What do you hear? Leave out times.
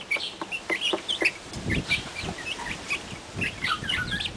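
Chicks peeping continuously, a dense stream of short high-pitched falling calls.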